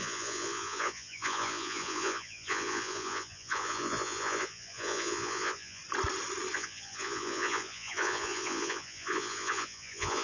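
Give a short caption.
Cow being milked by hand into a pail.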